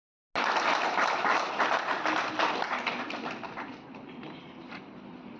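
Audience clapping in a hall, cutting in suddenly about half a second in and dying away over the next three seconds.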